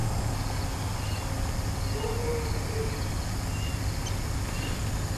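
Calm outdoor ambience on open water: a steady low rumble with faint, short, high chirps scattered through it. A couple of sharp clicks come near the end.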